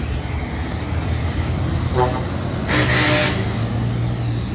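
Trucks driving past with a steady low engine drone, and horn sounds: a short toot a little under two and a half seconds in and a louder, longer blast about half a second later.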